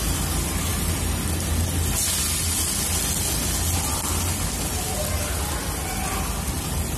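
Chickpea vadas deep-frying in hot oil in a steel pot: a steady sizzling hiss, a little louder from about one and a half seconds in and then slowly easing.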